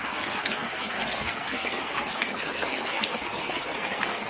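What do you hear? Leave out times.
Fast-flowing stream rushing over rocks and small cascades: a steady, unbroken rush of water.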